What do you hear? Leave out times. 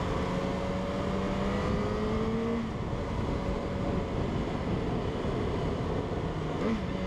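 Yamaha XJ6's inline-four engine running as the motorcycle rides along.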